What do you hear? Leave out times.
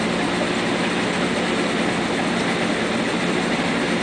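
Marion Model 21 electric shovel's motor-generator set running: a steady electric hum over continuous mechanical running noise, unchanged throughout.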